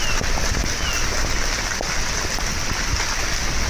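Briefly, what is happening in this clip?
Rain falling in a thunderstorm: a steady hiss with scattered sharp taps of single drops close by.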